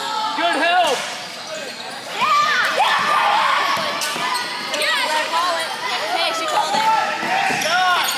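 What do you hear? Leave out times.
Live basketball play in a reverberant gym: a ball bouncing on the hardwood floor, short sneaker squeaks and spectators shouting.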